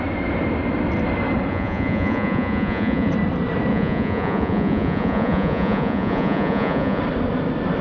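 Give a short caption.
Boeing 747-400 airliner climbing away overhead: the loud, steady rumble of its four jet engines, with a thin high whine that slowly falls in pitch as it recedes.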